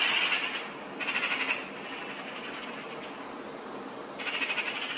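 Eurasian jay giving three harsh calls: a long one at the start, a short one about one and a half seconds in, and another near the end.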